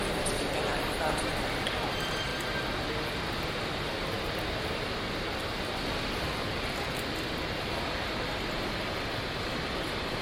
Hauptbahnhof, Munich 德國 - Station hall
walking in the Station hall
Munich, Germany, 11 May 2014, 08:44